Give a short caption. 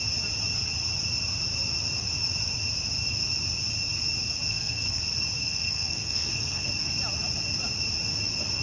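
Steady chorus of insects, a continuous shrill drone at two pitches over a low rumble.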